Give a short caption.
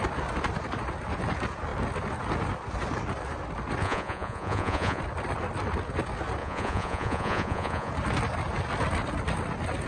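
Wind noise on a microphone held out of a moving passenger train's coach window, over the steady rumble of the coach's wheels on the rails.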